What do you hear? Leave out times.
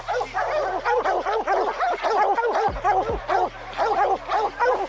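A pack of bear hounds baying up at a treed bear: many rapid, overlapping barks and bawls from several dogs at once, with no pause. It is the hounds' tree bark, the sign that the bear is treed.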